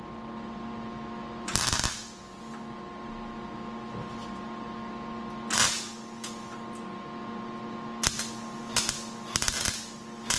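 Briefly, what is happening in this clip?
MIG welder crackling as short welds are laid on sheet-metal car floor and trunk panels.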